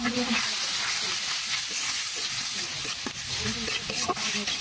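Onions, green chillies and ground spices sizzling steadily in hot oil in an iron kadai while a spatula stirs them, with a few sharp scrapes and knocks of the spatula against the pan.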